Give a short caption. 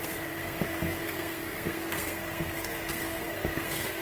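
Swivel knife cutting a curved line into damp leather: faint scratchy scrapes and light ticks, with the leather shifted now and then on paper as it is turned, over a steady hum.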